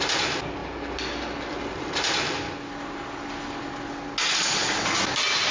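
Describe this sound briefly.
A heavy metal ball rolling along steel rods in a chain-reaction machine.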